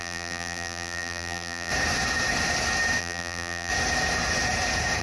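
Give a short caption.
Thermomix kitchen machine running its blade steadily, a whirring motor with a thin high whine, blending chickpeas, garlic and olive oil into hummus.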